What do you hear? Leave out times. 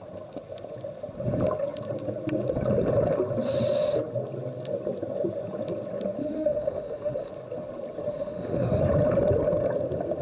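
Scuba diver breathing through a regulator, heard underwater.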